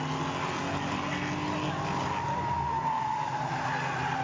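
Several rear-wheel-drive stock car engines running hard as the cars slide through a bend, with a long tyre squeal that starts about two seconds in and slowly falls in pitch.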